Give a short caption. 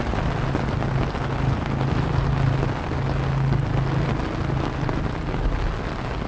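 Steady rain falling on wet stone paving, benches and garden trees, an even continuous patter, with a low rumble now and then.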